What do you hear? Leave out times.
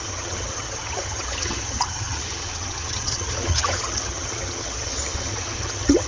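River water trickling and gurgling, with a few small knocks and splashes from handling the net.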